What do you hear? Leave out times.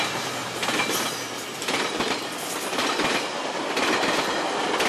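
GO Transit bilevel passenger coaches rolling past, their wheels clacking over the rail joints in repeated clusters. The sound fades gradually as the train moves away.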